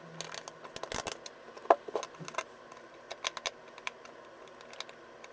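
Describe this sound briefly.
Scattered small clicks, taps and light metallic rattles from a fuzz pedal being reassembled by hand: its bottom plate fitted and the plate's screws driven in with a hand screwdriver.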